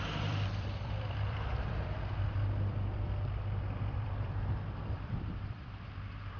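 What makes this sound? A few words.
truck engine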